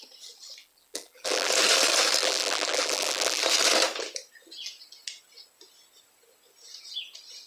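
Crinkling and rustling of polyester fiber fill being handled and stuffed into a crochet toy, in one stretch starting about a second in and lasting nearly three seconds. Faint soft handling sounds come before and after it.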